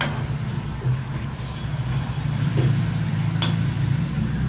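Chorafali strips deep-frying in hot oil in a metal kadai, a steady sizzle under a low hum. A metal slotted spatula clinks against the pan twice, just after the start and about three and a half seconds in.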